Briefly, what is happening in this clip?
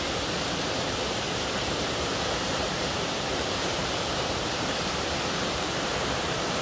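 Shallow mountain stream flowing over rocks, a steady rush of water.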